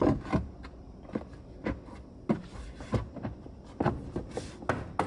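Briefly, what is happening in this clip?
Wooden boards knocking and clattering as they are set down onto a wooden bed frame in the back of a Renault Kangoo.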